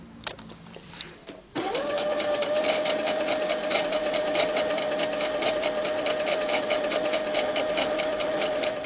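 Domestic electric sewing machine running steadily as it stitches a seam through two layers of fabric: a steady motor whine with a rapid, even clatter of the needle. It starts suddenly about one and a half seconds in, after a quiet stretch, and stops just before the end.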